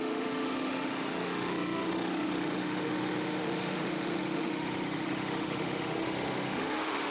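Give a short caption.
Suzuki DR-Z400SM single-cylinder four-stroke on a chassis dyno through an Akrapovic slip-on exhaust: running at steady revs.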